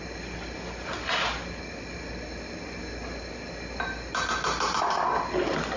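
Measuring spoon scooping sugar and working against a glass measuring cup: a brief scrape about a second in, then a run of small clicks, taps and rustling from about four seconds, ending in one sharp clack.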